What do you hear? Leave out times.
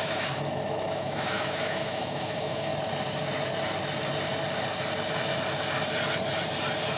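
Airbrush spraying paint onto small diecast model car parts, a steady hiss over a steady machine hum.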